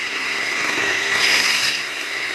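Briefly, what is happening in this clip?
Hand-made maize milling machine running and grinding maize kernels: a continuous rattling mechanical din with frequent sharp knocks.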